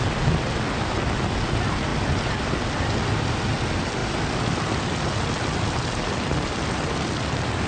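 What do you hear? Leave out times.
Super heavy rain pouring down, a steady, dense hiss.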